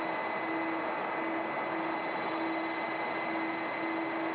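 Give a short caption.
Jet airliner engines running at taxi idle: a steady turbine whine with a high-pitched tone held over a constant roar.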